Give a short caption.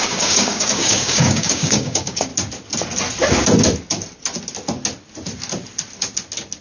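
Domestic pigeon's feathers rustling and wings flapping as it is held and handled, with clatter. Faint short falling squeaks in the quiet middle.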